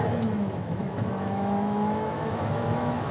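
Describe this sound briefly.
Twin-turbocharged Ferrari 348 Challenge V8 accelerating hard, heard from inside the cabin.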